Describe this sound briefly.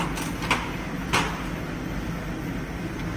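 Steady low background rumble of a garage workshop. A few short sharp clicks stand out.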